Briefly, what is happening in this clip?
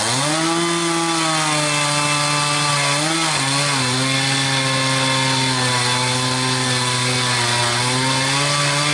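Echo CS-590 Timberwolf two-stroke chainsaw running at high revs, cutting into a big log.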